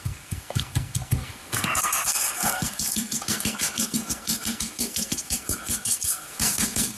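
Hands massaging raw, oiled, herb-seasoned pork: quick wet pats and squelches of palm and fingers on the meat, repeating several times a second, with two louder slaps near the end.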